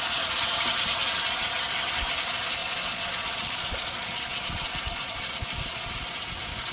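Vegetables frying in a wok over a wood fire, a steady sizzle that slowly fades, with a soft knock or two near the end.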